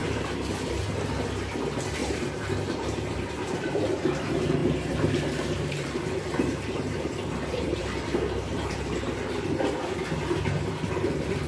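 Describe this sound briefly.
Water running and splashing steadily during a small dog's bath, poured from a mug over its wet coat and spattering onto the tile floor.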